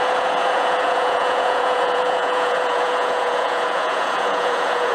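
Steady highway road noise right beside a moving semi truck: tyre and wind roar with a steady droning hum.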